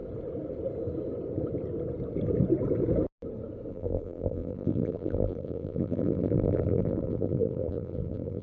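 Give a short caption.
Underwater sound of scuba diving: regulator breathing.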